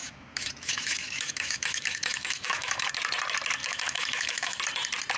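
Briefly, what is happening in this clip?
A metal fork beating eggs in a stainless steel bowl.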